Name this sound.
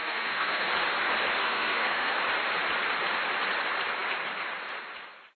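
noise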